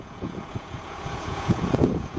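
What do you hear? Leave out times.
1998 Blue Bird TC2000 rear-engine school bus's diesel engine idling steadily, with irregular low thumps over it.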